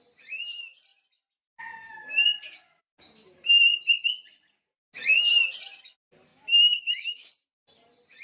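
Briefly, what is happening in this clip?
Sooty-headed bulbul (kutilang) singing.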